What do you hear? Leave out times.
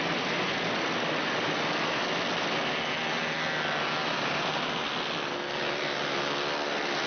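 Racing kart engines at high revs, buzzing as the karts race past. Their pitch rises and falls as the drivers accelerate and lift off through the corners.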